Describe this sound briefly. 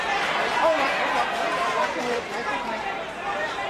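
Boxing arena crowd noise: many overlapping voices shouting, with a few sharp thuds of gloved punches landing.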